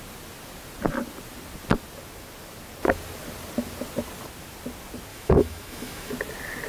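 Underwater knocks and clicks from spearfishing gear as a speared fish is handled on the line. There are four sharp knocks spread over several seconds, with fainter ticks between them.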